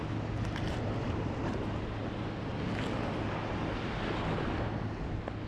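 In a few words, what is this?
ocean surf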